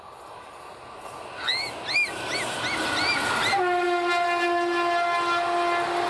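WAP-4E electric locomotive's air horn sounding one steady blast of about two and a half seconds, over the rising rush and clatter of an express train coming past at speed. Just before the horn there is a quick run of short high chirps.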